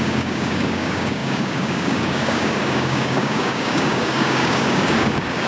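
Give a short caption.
Wind buffeting the microphone and surf breaking over a rocky tidal flat, over the low drone of a high-speed catamaran passenger ferry's engines as it approaches at speed.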